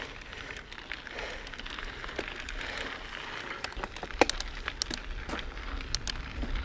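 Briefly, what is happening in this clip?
Mountain bike tyres rolling fast over gravel and dirt trail, with crunching and the bike's rattle.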